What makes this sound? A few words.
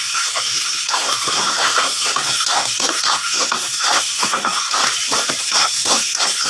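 frying food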